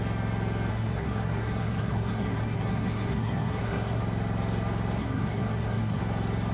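John Deere riding lawn tractor's engine running steadily at one constant speed while it tows a block-weighted wooden pallet over dirt, heard close up from the driver's seat.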